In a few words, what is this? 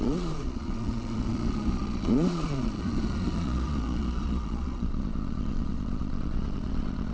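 motorcycle engine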